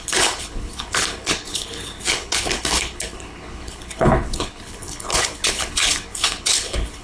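An oracle card deck being shuffled by hand: a string of short, irregular card clicks and slaps, with one louder knock about four seconds in.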